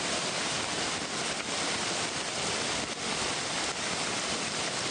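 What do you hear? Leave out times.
Heavy rain pouring steadily on the bamboo forest and a leaf-thatched shelter roof: a dense, even hiss, with a few sharper drop taps.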